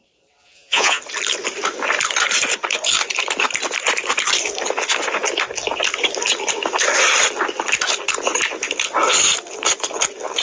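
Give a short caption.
Close-up eating sounds: fingers squelching as rice is mixed with curry gravy on a steel plate, and wet chewing and lip-smacking as handfuls are eaten. The sound is a dense crackle of small wet smacks and clicks.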